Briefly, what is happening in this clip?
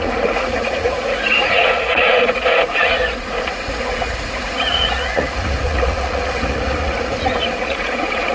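Sailboat under way: wind buffeting the microphone over water rushing along the hull.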